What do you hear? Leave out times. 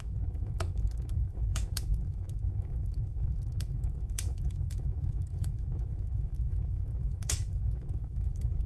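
Wood fire crackling: frequent sharp, irregular pops and snaps over a steady low rumble of the burning.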